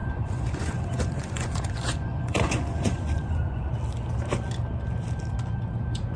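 A sharp click of the camping cube tent's clips on the pop-up canopy's frame as it is unhooked, about two and a half seconds in, a softer one half a second after and a faint one later, over a steady low hum.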